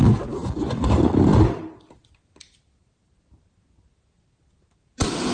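Slime-filled latex balloon popping about four and a half seconds in, a sharp crack followed by slime gushing out. Before it, for about a second and a half, there is loud handling noise of the balloon being gripped and rubbed.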